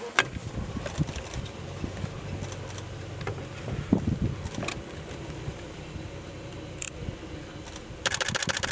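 Low steady rumble with scattered knocks and clicks, and near the end a rapid burst of camera shutter clicks lasting under a second.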